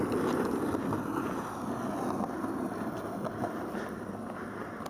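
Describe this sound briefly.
Skateboard wheels rolling on a concrete driveway: a steady rolling rumble with a few short clicks as the wheels cross joints and grit.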